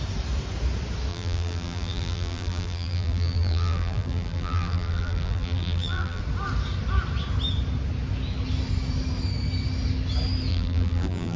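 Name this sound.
crow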